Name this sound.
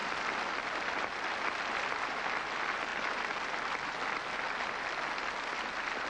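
audience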